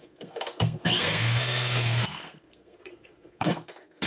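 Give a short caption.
Table saw ripping a pine board.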